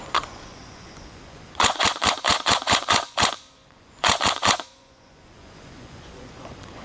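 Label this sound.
airsoft gun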